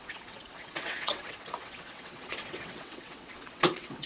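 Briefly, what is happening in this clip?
Raccoons eating kibble from a tray on a wooden deck: scattered crunching and clicking.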